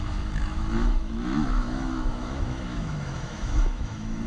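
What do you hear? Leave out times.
KTM 250 SX-F four-stroke single-cylinder dirt bike engine revving up and falling back again and again as the rider accelerates out of corners and backs off into them.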